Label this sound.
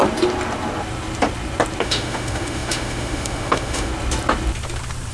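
oven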